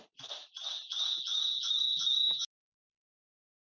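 Rhythmic pulses of noise, about three a second, with a steady high whine running under them, coming over a participant's open microphone on a video call. It cuts off abruptly after about two and a half seconds.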